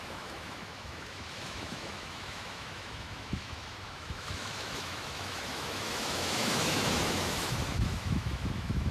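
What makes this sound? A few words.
ocean waves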